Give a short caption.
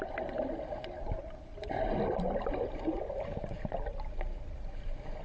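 Water sloshing and splashing.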